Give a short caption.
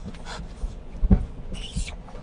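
A person panting and hissing sharp breaths through the mouth from the burn of extremely spicy noodles, about four breaths.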